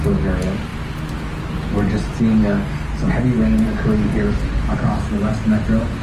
Minneapolis, USA
storm over lake calhoun, minneapolis- tornado coming